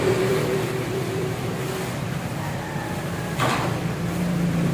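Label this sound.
motor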